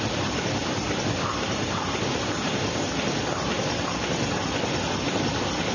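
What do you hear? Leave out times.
Wine capsule making machine running: a steady mechanical clatter with a constant hiss.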